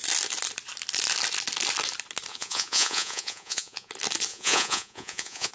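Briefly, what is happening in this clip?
Foil wrapper of a Topps baseball card pack being torn open and crinkled by hand.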